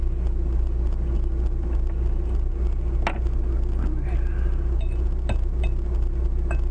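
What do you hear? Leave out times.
Steady low rumble and hum of a stationary vehicle's idling engine, heard from inside the cab through a dashcam microphone, with a few scattered sharp clicks.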